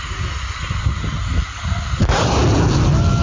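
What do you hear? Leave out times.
A low steady rumble with a person laughing.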